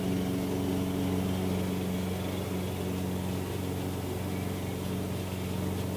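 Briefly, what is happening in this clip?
A steady low hum with a single held pitch, unchanging throughout, as of a motor or appliance running in the room.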